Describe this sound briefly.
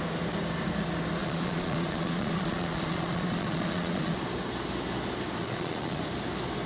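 Steady hiss with a low hum in a metal shop while a TIG torch tack-welds a steel exhaust cone to its flange.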